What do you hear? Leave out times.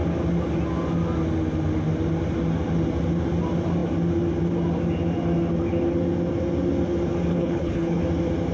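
Steady drone of the heavy diesel engines of a Hitachi EX3600 mining excavator working beside a loaded haul truck. The pitch holds nearly level throughout.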